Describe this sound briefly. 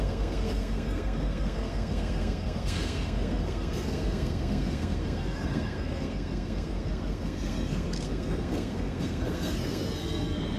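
Herzog ballast hopper cars rolling past on steel wheels: a steady wheel-on-rail rumble with clicking over rail joints and thin, high wheel squeals now and then.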